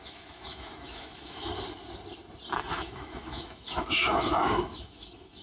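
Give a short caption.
Small birds chirping over and over, high and light.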